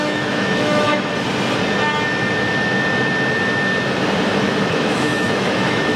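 Door panel CNC machine running, its router spindle and dust extraction making a steady loud noise with a high whine, as the spindle head works along a wooden door panel.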